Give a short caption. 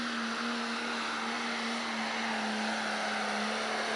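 Diesel engine of an International Harvester pro stock pulling tractor running flat out under full load as it drags the sled, holding a steady high pitch.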